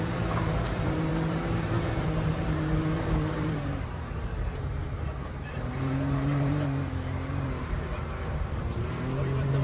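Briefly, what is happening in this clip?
Can-Am Maverick side-by-side engine revving hard from inside the open cab.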